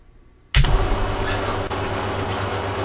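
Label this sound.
clicking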